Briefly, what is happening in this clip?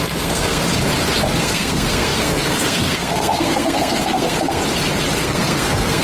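Steady heavy rain falling, a dense even hiss with the patter of many drops striking a surface.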